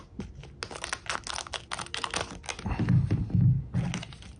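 Scissors snipping across the top of a foil Pokémon booster pack, the foil wrapper crinkling as it is handled, with a quick run of sharp crackles in the first half and a few softer thumps later.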